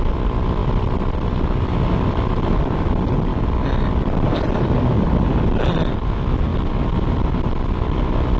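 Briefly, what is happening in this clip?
Honda Click 125i scooter with an aftermarket exhaust pipe and CVT tune, running flat out at about 100 km/h. The engine note holds steady under a heavy rush of wind on the microphone.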